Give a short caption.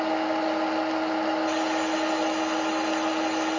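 Simulated CNC lathe machining sound: a steady, even-pitched spindle hum.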